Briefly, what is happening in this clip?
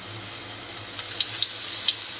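Tempura frying in a pot of hot oil.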